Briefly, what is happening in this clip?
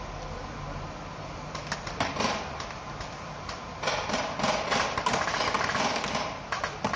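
Paintball markers firing across a field. A few single pops come early.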